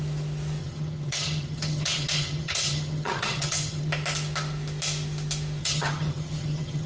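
Peanuts and mustard seeds popping in a hot ghee tempering in a steel pan: irregular sharp pops, more than a dozen, starting about a second in, over a steady low hum.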